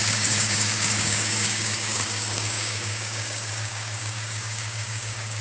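Bored 428 cubic-inch Ford V8 with headers and Magnaflow mufflers idling steadily, growing slightly fainter.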